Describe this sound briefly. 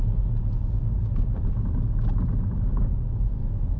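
Car driving, heard from inside the cabin: a steady low rumble of engine and road noise.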